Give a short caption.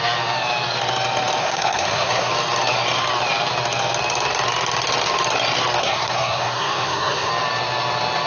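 Old electric hand mixer running, its beaters whirring through cake batter in a glass bowl as milk is poured in; a steady motor whine that wavers a little.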